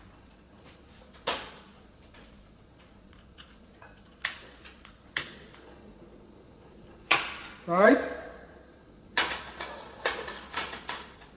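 A few sharp ignition clicks, a second or more apart, as a portable gas stove's burner is lit. Then, from about eight and a half seconds in, a quick run of metal knocks and clinks as a steel wok is set on the burner.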